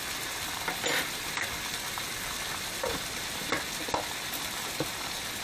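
Flour-coated mushrooms frying in butter in a skillet: a steady sizzle, with a few sharp clicks about half a second in and again about three and a half seconds in.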